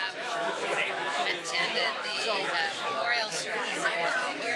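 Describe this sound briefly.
Overlapping conversation: several people talking at once over the steady chatter of a crowd.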